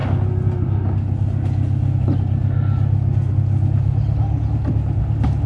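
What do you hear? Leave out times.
The engine of the boat moored with the cattle barge, running steadily with a low, even hum.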